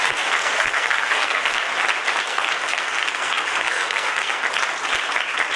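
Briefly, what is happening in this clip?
Audience applauding.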